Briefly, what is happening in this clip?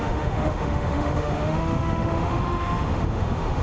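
Rotax Max 125cc single-cylinder two-stroke kart engine at race pace, heard on board. Its pitch climbs on each straight and drops as the driver lifts for each corner, several times over.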